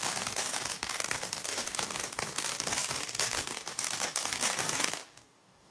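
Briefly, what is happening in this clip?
Consumer fireworks going off in a rapid, unbroken string of pops and crackles, like a firecracker string.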